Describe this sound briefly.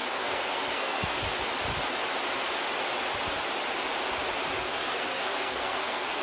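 Heavy rain falling steadily on the trees' leaves, a constant even hiss.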